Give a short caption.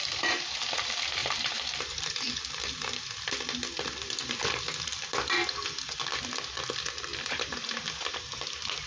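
Small fish sizzling as they fry in a metal pot, with a metal spoon scraping and clicking against the pot as they are stirred.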